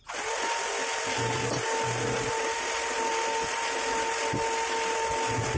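A steady machine hum with an even whine, cutting out briefly at the start, and a single light knock about two seconds in.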